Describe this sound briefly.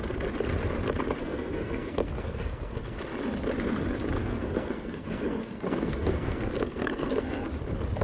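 Mountain bike riding fast downhill on a dirt and stone trail: continuous tyre roll and rattle over the loose surface.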